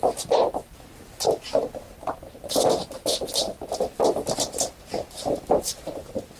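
Kittens' paws pattering and skidding on a wooden floor as they pounce and chase, an irregular run of light taps and scuffs.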